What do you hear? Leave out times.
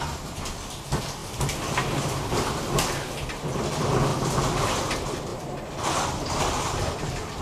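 Tram running along its track: a steady rumble of wheels on rails, with frequent short clicks and knocks.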